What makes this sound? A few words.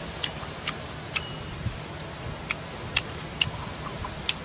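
chewing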